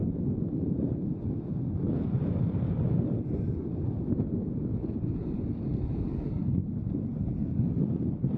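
Wind buffeting the microphone of a camera moving along a road: a steady low rushing noise that eases a little near the end.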